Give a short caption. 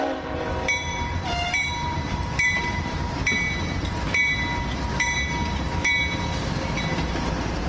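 Union Pacific diesel locomotive approaching and passing a grade crossing, sounding its air horn in the crossing pattern of four blasts, the last one held longest.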